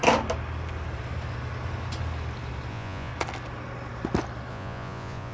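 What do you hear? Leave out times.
Steady low engine hum, with scattered light metallic clicks and knocks over it.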